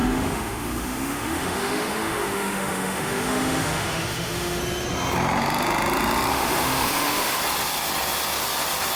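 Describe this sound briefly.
2018 Chevrolet Camaro ZL1's supercharged V8 running on a chassis dynamometer.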